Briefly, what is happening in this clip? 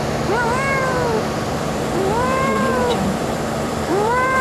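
Tabby kitten meowing repeatedly.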